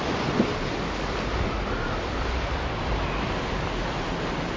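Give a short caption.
Ocean waves breaking and washing over the boulders of a rock jetty, a steady rush of surf.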